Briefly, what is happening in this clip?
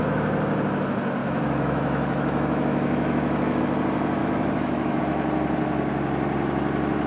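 A motor or engine running steadily with a low hum, its pitch stepping down a few times.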